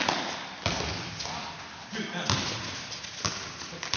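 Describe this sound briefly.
Futsal ball being kicked and bouncing on a sports-hall floor, with running footsteps and players' shouts, all echoing in the large hall.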